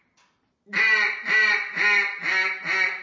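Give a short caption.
Acrylic double-reed duck call blown by mouth.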